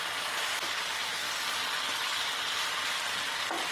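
Chicken pieces and potatoes sizzling steadily in hot mustard oil in a wok as they are stirred, with a few short spatula knocks against the pan near the end.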